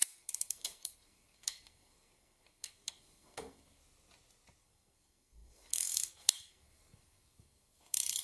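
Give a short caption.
Socket ratchet clicking in short runs on the bolts of a Harley-Davidson transmission clutch release cover as they are snugged down, with sharp single metal clicks between the runs.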